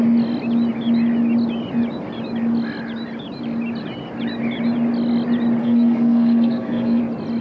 Orford Ness National Trust nature reserve, Suffolk. - Bomb-Ballistics building
Skylark recorded through steel railings resonating in the wind recorded with Sound Devices702/MKH50.